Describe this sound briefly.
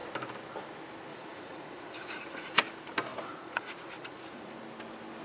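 Scattered sharp clicks and light taps from a fiber-optic fusion splicer's fiber clamps and lid being handled, over a faint steady hum.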